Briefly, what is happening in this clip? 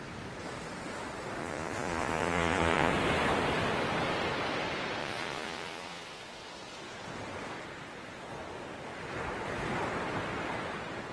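Sea surf washing over a rocky shore.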